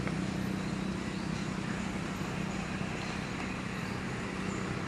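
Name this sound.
vehicle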